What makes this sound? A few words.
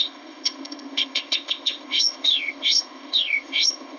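shrike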